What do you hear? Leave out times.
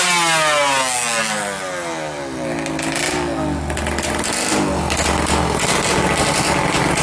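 Yamaha F1ZR 130 cc two-stroke engine with a racing expansion-chamber exhaust, revved hard up and down several times and dropping back to a lower, steadier running speed between the blips.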